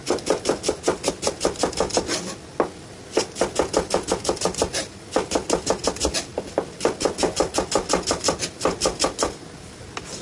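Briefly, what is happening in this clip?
Kitchen knife slicing a Japanese long green onion diagonally on a cutting board.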